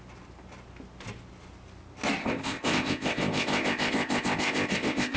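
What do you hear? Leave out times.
Drywall jab saw cutting through sheetrock by hand. A few single scrapes come first.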